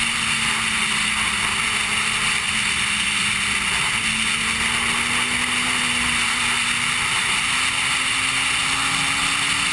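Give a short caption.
Yamaha sport motorcycle's engine running at a steady cruising speed under a loud rush of wind on a helmet-mounted camera.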